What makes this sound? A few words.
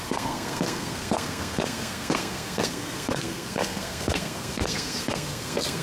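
footsteps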